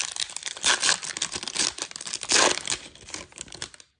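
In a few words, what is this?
card pack wrapper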